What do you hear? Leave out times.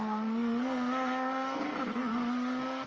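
Fiat Grande Punto S2000 rally car's engine running hard at high revs as the car passes, the note climbing slowly.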